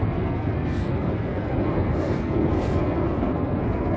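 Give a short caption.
Steady low rumble of vehicle and road traffic noise.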